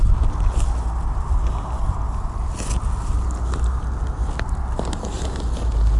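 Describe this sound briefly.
Hands working loose soil and dry grass while planting a shrub: irregular rustling and scraping as the root ball is set in the hole and earth is pressed down around it, with a few louder rustles.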